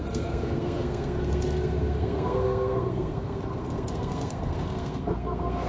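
Mercedes-Benz O 405 N2 city bus under way, heard from inside: a steady engine drone with whining drivetrain tones that shift about two seconds in, and light rattles.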